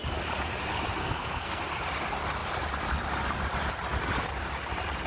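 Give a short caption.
Steady rush of wind and road noise from a moving motorcycle in traffic, with no horn or sudden event standing out.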